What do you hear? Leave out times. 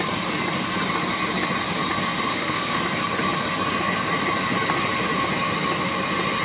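Large sawmill band saw running and ripping lengthwise through a teak log, a steady noise with a few sharp knocks.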